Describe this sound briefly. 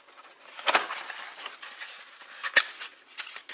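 Cardboard packaging inserts being handled and pulled out of a tablet box: irregular rustling and scraping with sharp taps and clicks.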